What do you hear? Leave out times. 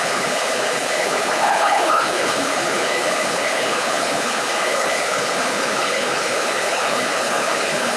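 A steady whirring blower, like a hair dryer or fan, runs without change.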